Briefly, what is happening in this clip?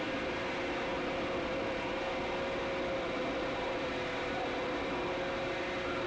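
Television static hiss from a set tuned to no station: a steady rushing noise with faint thin tones drifting in and out.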